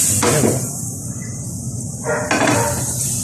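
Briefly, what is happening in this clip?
Butter melting in a hot nonstick frying pan over a gas burner, with a faint steady sizzle.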